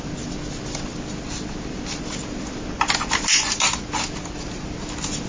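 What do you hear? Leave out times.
Plastic handling clicks and rustles from a DJI Mini 2 remote controller.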